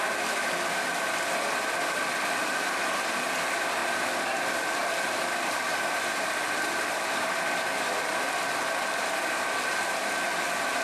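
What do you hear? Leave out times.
Steady whirring drone of a kitchen fan motor.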